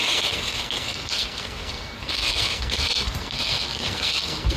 Soundscapes > Nature
Raking katalpa leaves 11/16/2023
Raking katalpa leaves
raking, nature, leaves